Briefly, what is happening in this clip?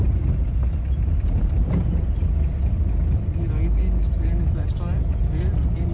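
Steady low rumble of a vintage car driving, heard from inside the cabin, with faint voices in the background.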